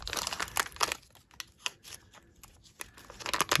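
White paper envelope of a trading card pack handled and pulled open by hand: crinkling and rustling for about the first second, then a few scattered sharp crackles, with more rustling near the end.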